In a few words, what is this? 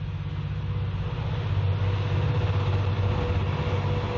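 diesel locomotive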